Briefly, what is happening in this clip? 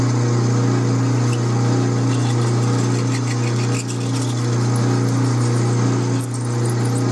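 Atlas 12-inch lathe running with a steady hum while a tap-size twist drill bores into a spinning stainless steel bar.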